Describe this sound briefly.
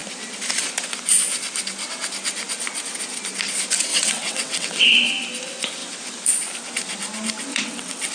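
Wax crayon scratching and rubbing across folded paper in uneven strokes, with paper rustling and scattered light clicks.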